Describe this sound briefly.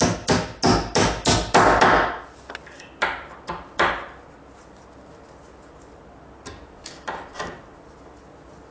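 Hand hammer tapping on a wooden workpiece.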